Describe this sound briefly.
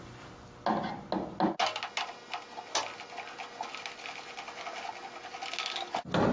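Irregular clinks, taps and knocks of hand tools and metal hardware handled against a plywood caster stand.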